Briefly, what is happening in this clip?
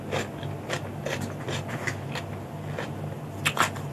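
Close-miked mouth chewing and biting of raw vegetables and leafy greens: irregular crisp crunches and wet clicks, a few sharper than the rest.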